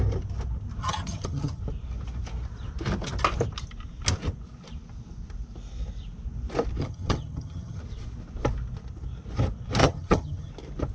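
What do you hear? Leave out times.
Scattered knocks and clicks of a plastic air filter box and its lid being handled and fitted in an engine bay, over a steady low rumble.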